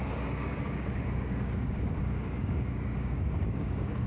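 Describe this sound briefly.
Bajaj Compact 4S auto-rickshaw's single-cylinder four-stroke engine running steadily on the move, mixed with wind and road rush, heard from inside its open passenger cabin.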